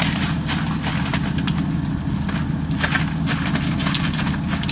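Boat engine running steadily with a low, even drone. Scattered light clicks and ticks sound over it.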